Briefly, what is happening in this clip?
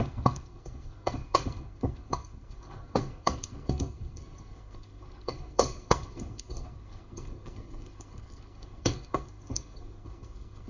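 A metal serving spoon stirring pasta, chicken and bacon with mayonnaise in a stainless steel saucepan: irregular clinks and scrapes of the spoon against the pan, coming in clusters with short pauses between them.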